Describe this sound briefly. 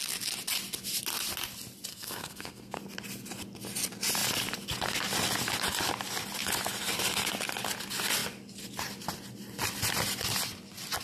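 Paper envelope being opened and handled by hand: irregular paper rustling and crinkling.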